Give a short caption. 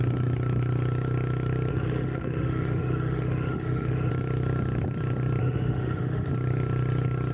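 A motor vehicle's engine running steadily at cruising pace.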